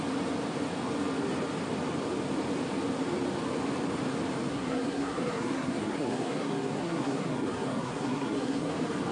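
Steady road noise heard inside a car driving on a rain-soaked highway: tyre noise on the wet road over a low engine drone.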